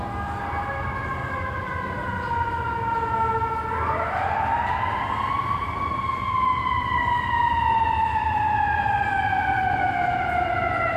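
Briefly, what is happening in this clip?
Siren sounding across the city.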